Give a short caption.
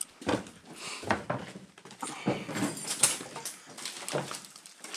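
Footsteps over a debris-littered floor.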